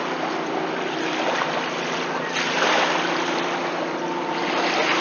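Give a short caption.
Small waves lapping and washing on a sandy shore, a steady rushing wash with a few brief swells, over a faint steady low hum.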